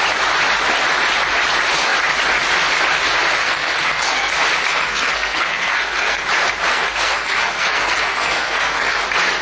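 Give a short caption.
A large audience applauding at length.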